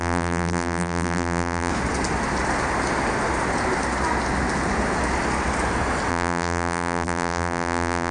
National Gallery, Bulawayo, Zimbabwe - Thunderstorm...
A mighty thunderstorm over Byo… I observe it from under an umbrella at the courtyard café of the National Gallery… having some trouble trying to save my recorder from the blast of the elements…
30 October 2013